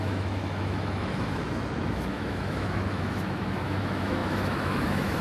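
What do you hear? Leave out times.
Steady street traffic noise with a low, constant hum underneath.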